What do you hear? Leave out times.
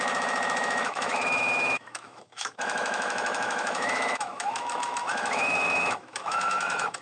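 Domestic computerized sewing machine stitching a quarter-inch seam along pieced fabric strips, its motor whine stepping up and down in pitch as the speed changes.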